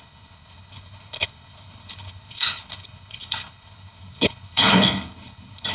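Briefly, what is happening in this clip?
Spoon scraping and knocking a shredded chicken filling out of a bowl into a pastry-lined baking dish: a few sharp clicks.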